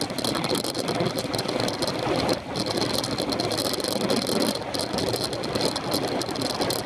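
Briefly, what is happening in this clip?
Steady wind and road noise picked up by a camera mounted on a road bicycle riding at speed, with rattling from the bike and mount over the road surface. A faint steady high tone runs underneath.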